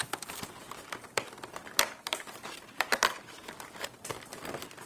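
Cardboard advent calendar packaging being opened and handled: irregular crinkling and crackling.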